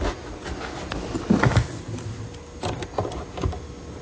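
A few light clicks and knocks from tacking a glued wooden tray frame with brads: a pneumatic brad nailer set against the corners and the wood pieces shifting on the bench.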